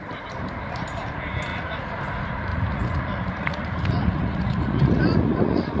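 Indistinct distant voices over a steady low outdoor rumble, growing louder over the last couple of seconds, with a few faint clicks.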